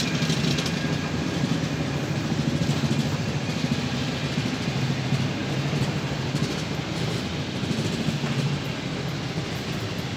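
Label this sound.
vehicle engine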